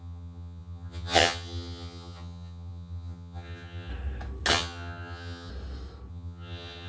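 Stanley knife blade clicking and scraping against the edge of a CD as it is worked in to split the layers, with two sharper clicks about one and four and a half seconds in and a few fainter ticks. A low steady hum lies underneath.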